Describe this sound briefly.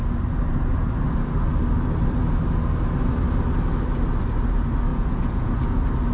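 Inside the cabin of a 1997 Honda Civic with a 1.4-litre four-cylinder petrol engine, cruising at motorway speed: a steady engine hum over tyre and wind noise.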